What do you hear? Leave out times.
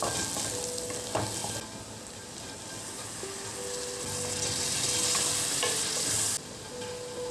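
Potatoes and masala sizzling in a hot nonstick kadai while being stirred with a wooden spatula, with a few sharp knocks of the spatula against the pan.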